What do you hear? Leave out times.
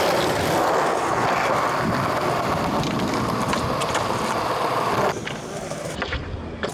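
Skateboard wheels rolling steadily over smooth tiled ground, with occasional sharp clicks.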